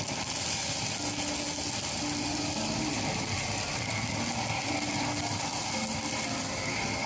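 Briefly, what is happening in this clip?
Minced garlic sizzling in hot oil in a small wok on a portable gas stove: a steady frying hiss.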